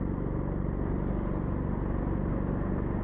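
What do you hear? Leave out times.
Go-kart heard from on board, running at speed, its pitch rising and falling with the throttle through the corners.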